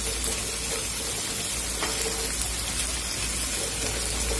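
Sliced onions frying in hot oil in an aluminium karai: a steady sizzling hiss with faint small crackles.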